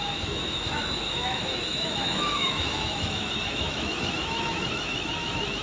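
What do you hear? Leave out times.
A Class 350 Desiro electric multiple unit pulling away and accelerating. Its electric traction equipment gives a steady high whine with repeated rising-and-falling tones, and the sound grows gradually louder as the train moves past.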